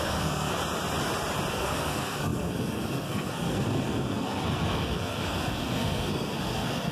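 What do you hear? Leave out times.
River water rushing over rocks and weir steps as white-water rapids: a steady, unbroken rush of water.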